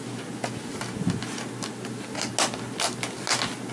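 A few sharp clicks and taps from a steelbook Blu-ray case being handled and opened. The four loudest come in the second half, about half a second apart.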